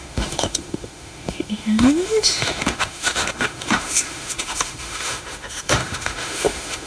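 A rigid cardboard gift box being handled and opened: a few sharp taps and knocks with soft scraping and rustling as the lid comes off and the contents are unpacked.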